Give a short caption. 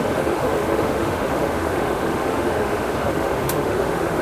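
Cessna 172's piston engine and propeller running steadily, heard from inside the cabin while the plane is over and on the runway.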